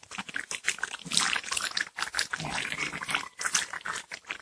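Spatula stirring a thick pork, potato and bell-pepper stew in a metal pan: wet sloshing with irregular small clicks and scrapes against the pan.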